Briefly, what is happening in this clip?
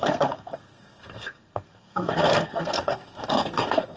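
Paper rustling and crinkling as cut paper pieces are handled, in two bouts.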